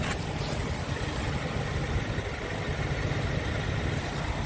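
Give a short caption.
Scania R tractor unit's diesel engine idling steadily, with a few faint clicks over it.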